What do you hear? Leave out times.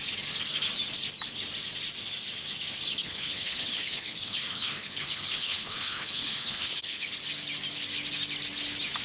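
A colony of village weavers chattering and buzzing all at once, a continuous dense din of many birds.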